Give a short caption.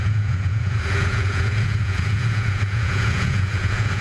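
ATV engine running steadily under way on a dirt trail, heard from the rider's helmet camera with a steady rush of wind and trail noise.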